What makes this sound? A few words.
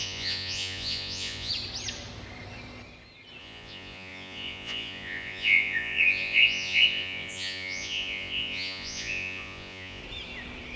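bird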